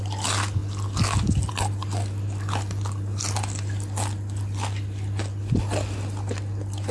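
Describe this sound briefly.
Crispy fried food being bitten and chewed close to the microphone: a dense run of small crackling crunches.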